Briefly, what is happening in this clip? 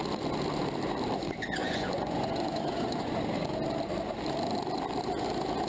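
Go-kart engine running hard through a race lap, heard from a camera mounted on the kart, its pitch rising and falling a little with the corners over a constant rumble.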